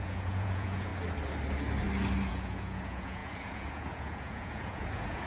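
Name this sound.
road traffic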